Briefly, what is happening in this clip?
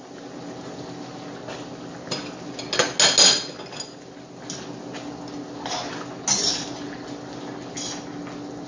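A cooking utensil clanking and scraping against a metal wok as chicken adobo with peanuts is stirred.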